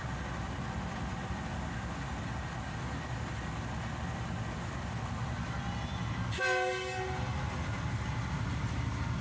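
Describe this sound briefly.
GEU-20 (GE U20C) diesel-electric locomotive running steadily as it hauls an express train past.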